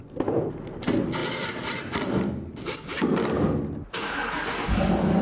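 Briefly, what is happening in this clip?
Knocks and clicks from handling and fitting a pickup's tail-light housing and bulb wiring.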